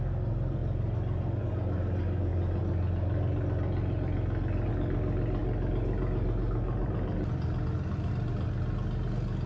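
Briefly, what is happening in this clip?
Inboard engines of classic wooden runabouts running at low speed as they pass close by: a steady, low engine note.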